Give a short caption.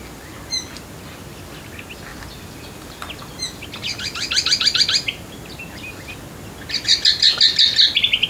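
Wild birds calling: scattered short chirps.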